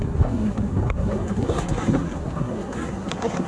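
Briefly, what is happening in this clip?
Wind buffeting the microphone over water splashing and lapping against the hull of a small boat on the sea.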